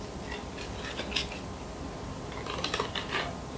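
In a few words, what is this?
paper handling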